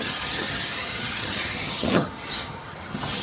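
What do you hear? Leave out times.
Handling noise at a wooden workbench.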